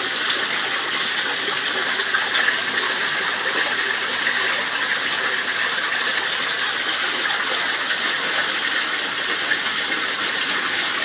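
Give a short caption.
Steady splashing gush of water pouring into a koi pond.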